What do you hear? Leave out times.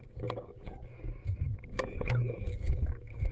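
Muffled underwater noise through a handheld camera's housing: a steady low rumble with frequent knocks and scrapes as the housing bumps against the diver's scuba gear.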